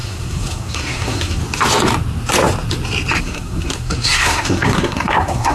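Pages of a hardcover picture book being turned by hand: a few faint paper rustles and flaps, one about two seconds in and a cluster in the second half.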